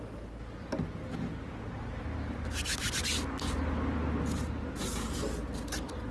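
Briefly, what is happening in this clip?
Hands handling a thin wooden stick and a card model-plane cutout on a tabletop: soft rubbing and rustling of card and wood.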